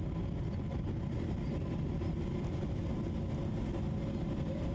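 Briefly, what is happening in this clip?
Boeing 777 cabin noise during landing: a steady low rumble of engines and airflow, with a faint steady whine over it.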